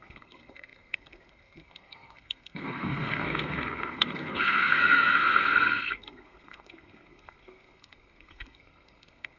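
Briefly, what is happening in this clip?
Scuba diver breathing through a regulator underwater.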